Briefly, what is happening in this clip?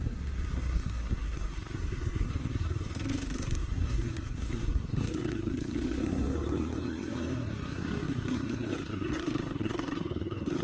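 KTM 350 SX-F's single-cylinder four-stroke engine under way on a dirt track, heard close from the handlebars. It revs up and eases off with the throttle.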